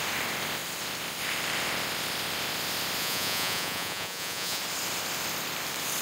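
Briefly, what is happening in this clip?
Steady rushing hiss of wind and of water streaming along the hull of a sailing yacht under sail, swelling and easing a little.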